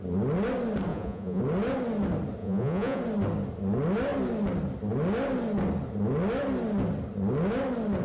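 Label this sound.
motorcycle engine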